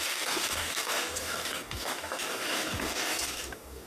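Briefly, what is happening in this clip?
Paper flour bag crinkling and rustling as flour is scooped out of it with a cup, with many small clicks and scrapes.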